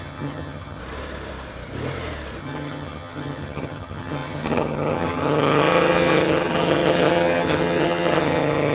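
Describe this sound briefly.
Classic motorcycle engine heard from the rider's helmet microphone while riding.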